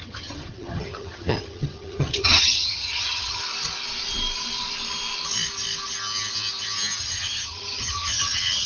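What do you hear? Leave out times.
A few knocks and clatter of handling.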